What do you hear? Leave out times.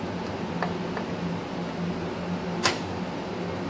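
Sharp clicks of hands handling parts and cables inside an open desktop PC.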